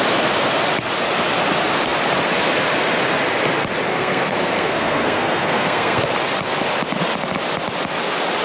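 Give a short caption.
Surf breaking on a sandy beach.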